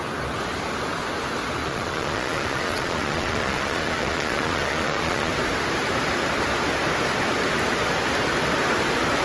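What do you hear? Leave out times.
Heavy monsoon rain pouring steadily, an even hiss.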